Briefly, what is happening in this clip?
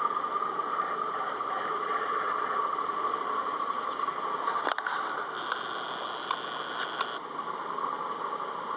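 Massey-Ferguson 4365 tractor engine running steadily under the load of a slurry tanker, heard across a field and fading a little as the tractor moves away.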